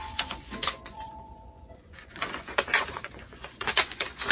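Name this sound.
plastic packaging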